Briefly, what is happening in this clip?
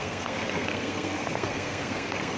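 Heavy rain pouring down onto a wet street, a steady, unbroken hiss.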